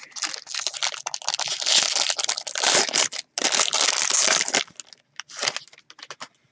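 Foil wrapper of an Upper Deck Premier hockey card pack crinkling and crackling as hands pull the cards out of it. Dense crinkling for about five seconds, then a few scattered crackles.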